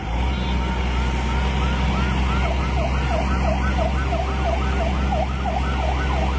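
A police car's siren in a fast yelp, sweeping up and down about three times a second, starting about half a second in. Under it runs the steady low rumble of vehicles moving on the road.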